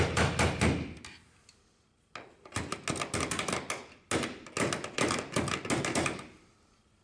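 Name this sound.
pliers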